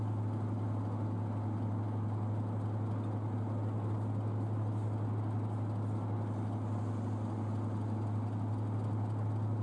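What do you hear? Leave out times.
Class 31 diesel locomotive's English Electric 12SVT V12 engine idling steadily in a deep, constant drone, still cold after a cold start and putting out heavy exhaust smoke.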